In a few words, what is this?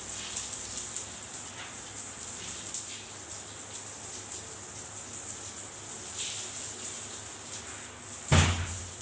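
water spray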